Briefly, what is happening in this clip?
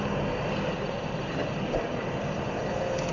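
Diesel engine of a JCB JS140 tracked excavator running steadily under load, with a steady whine, as the machine crawls up onto a flatbed trailer.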